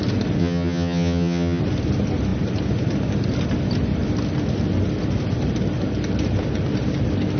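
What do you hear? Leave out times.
Heavy rain falling steadily, heard from behind a closed window, with scattered faint ticks of raindrops.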